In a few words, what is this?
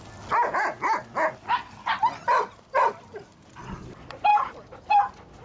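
dog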